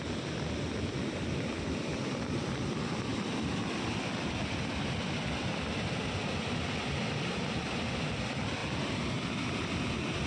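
Waterfall in heavy monsoon flow, muddy water pouring over wide rock ledges: a steady rushing roar of falling water.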